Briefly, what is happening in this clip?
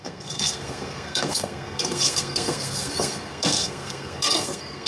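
Metal ladle stirring in a steel pot, knocking and scraping against the sides in irregular clinks, over the hiss and bubbling of jaggery boiling down into syrup.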